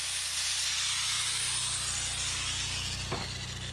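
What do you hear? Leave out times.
Engine running steadily, a low even hum whose tone shifts at edits.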